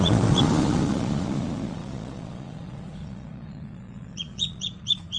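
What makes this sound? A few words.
chick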